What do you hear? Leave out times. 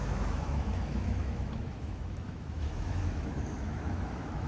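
Road traffic on a town street: cars passing, their tyre and engine noise swelling and fading over a steady low rumble.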